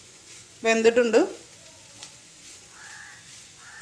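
Shredded cabbage faintly sizzling in a nonstick frying pan while a wooden spatula stirs and scrapes it.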